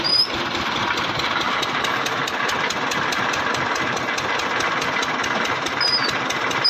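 Engine of a borewell water pump running steadily with a regular knocking beat.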